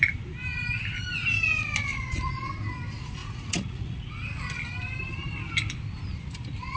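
Rooster giving a warning call: three drawn-out calls that waver and fall in pitch, the last one starting near the end, with a few faint clicks in between.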